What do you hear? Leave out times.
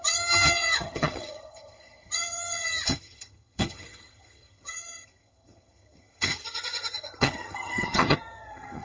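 Goats bleating.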